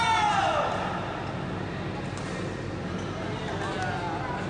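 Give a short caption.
Badminton play in a sports hall: scattered sharp hits over a steady hall hum and background voices.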